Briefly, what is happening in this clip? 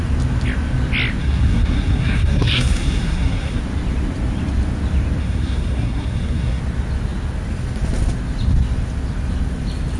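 European starling in the grass, with a few short sharp sounds.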